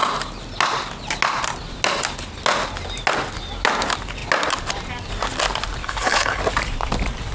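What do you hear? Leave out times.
Axe forged from a car axle chopping a dry dead branch.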